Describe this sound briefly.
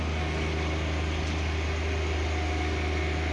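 John Deere 1025R compact tractor's three-cylinder diesel engine running steadily, with a thin whine over its low hum.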